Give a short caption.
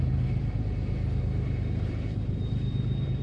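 Freight train of double-stack container well cars rolling past at close range, a loud steady low rumble.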